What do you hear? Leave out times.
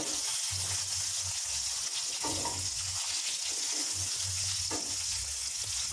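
Peeled pointed gourds (potol) shallow-frying in mustard oil in a wok, a steady high sizzle, with now and then the scrape of a wooden spatula turning them.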